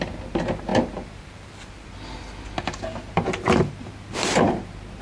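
Plastic miniature sprues being lifted out of a cardboard box and set down: light clicking and rustling of the plastic frames against the box, with a couple of louder clatters a little past the middle.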